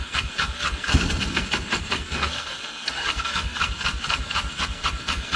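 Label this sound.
UTV engine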